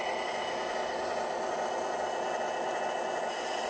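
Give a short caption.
RC Wedico Cat 966 model wheel loader running: a steady mechanical whirring and grinding from its drive and hydraulics, many tones at once, shifting slightly in pitch as it moves and works the bucket.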